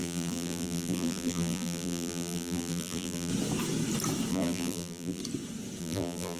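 Table eating sounds: chopsticks clicking and tapping against a metal tray rack and a lacquered bowl while picking up fried chicken and kimchi, with chewing. One sharper knock comes about five and a half seconds in.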